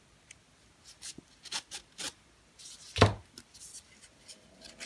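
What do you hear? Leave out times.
Soft rustling and rubbing of a folded paper packet being handled and opened, with scattered light clicks.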